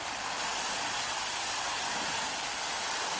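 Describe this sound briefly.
Ornamental fountain running: tall water jets and a row of fan-jet nozzles spraying bell-shaped sheets of water that splash into the basin, a steady rushing hiss.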